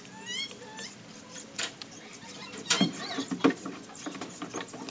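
Clinks and knocks of steel parts of an excavator swing motor being handled and seated in the housing, the loudest two about three seconds in, less than a second apart. A series of short rising animal chirps in the first second.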